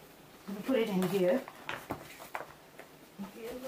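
A few light clicks and knocks, about two seconds in, as an aluminium foil baking pan is set onto an open oven's wire rack, with a short spoken "okay" just before.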